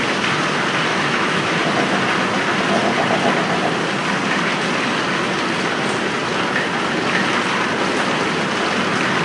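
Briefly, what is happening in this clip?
Steady rain falling, an even hiss that holds throughout.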